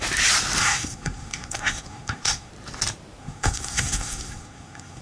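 Crinkling and rustling of a diamond painting canvas's plastic film as the canvas is turned and smoothed flat, in two stretches, with scattered light clicks and one sharp tap about two and a half seconds in.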